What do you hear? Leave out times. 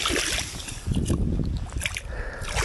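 A landed pike splashing and sloshing in the shallow water at the bank while it is handled, in irregular bursts, with small clicks and rustles of handling.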